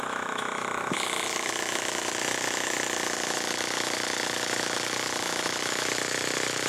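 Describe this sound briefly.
O.S. FS-20 single-cylinder four-stroke glow engine on a model airplane running on a test stand run, smooth and even, like new.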